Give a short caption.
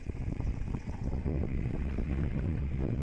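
Wind buffeting the camera microphone while a mountain bike runs fast down a dirt trail, its tyres rumbling over the ground and the bike rattling and knocking over bumps.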